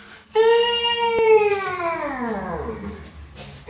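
A long, drawn-out wailing cry that holds one pitch for about a second, then slides steadily down and fades.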